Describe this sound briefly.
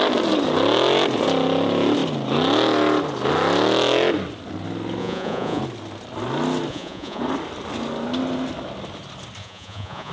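Formula Offroad hill-climb buggy's engine revving hard under full throttle, its pitch rising and falling again and again as it climbs.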